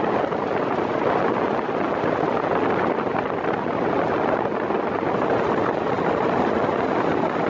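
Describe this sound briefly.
Arno Silence Force 40 cm 126 W floor fan running at top speed, a loud, steady rush of air from its blades blowing straight at the microphone.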